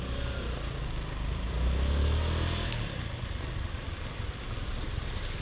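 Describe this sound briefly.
Motorcycle riding in heavy rain: the engine runs under a steady rushing noise of wind and rain on the microphone and tyres on the wet road.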